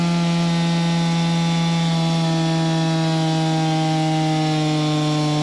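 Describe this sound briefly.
Two-stroke chainsaw engine with a shortened muffler pipe, cut off just past its hot spot, being run on a dyno.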